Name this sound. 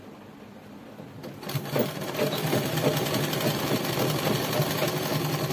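sewing machine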